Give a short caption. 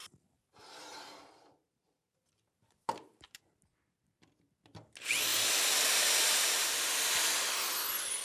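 Electric drill with a 1/8-inch bit drilling out the stamped pins that hold a corner key in an aluminium screen-window frame.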